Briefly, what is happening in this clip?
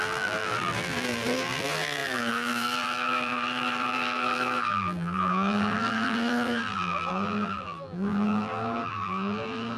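BMW E30 3 Series sliding through a cone course.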